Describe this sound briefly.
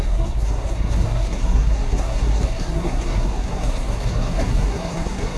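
Cab noise of a loaded logging truck driving down a rough, steep gravel road: a steady low rumble of engine and road.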